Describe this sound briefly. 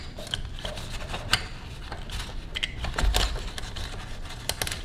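Honda Grom cam chain and steel cam sprocket being fitted by hand: scattered small metallic clicks and rattles as the chain links shift over the sprocket teeth.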